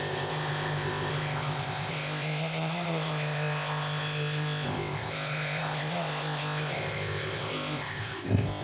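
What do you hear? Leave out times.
Two-stroke chainsaw running at high revs while cutting into a tree trunk.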